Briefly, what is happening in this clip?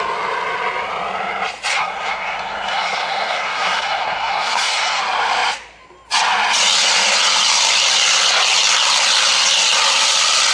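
Hand-held fire extinguisher discharging with a loud, steady hiss.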